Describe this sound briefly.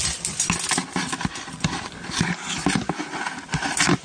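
Close-up rock-climbing noises: hands and shoes scuffing and scraping on loose conglomerate rock.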